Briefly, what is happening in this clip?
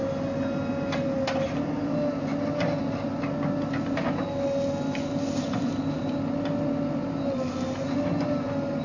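JCB 3DX Super backhoe loader's diesel engine running steadily while the backhoe arm works.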